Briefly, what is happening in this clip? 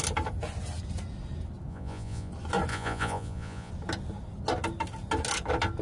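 Hand ratchet wrench clicking as it turns a 10 mm bolt.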